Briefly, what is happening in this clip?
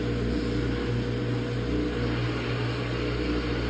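Samsung top-load washing machine running a quick wash cycle.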